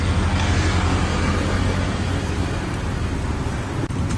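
Batter sizzling in hot oil as it is ladled onto a large black pan, over a steady low hum, with a few sharp clicks near the end.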